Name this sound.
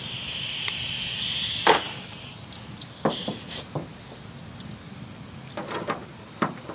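insects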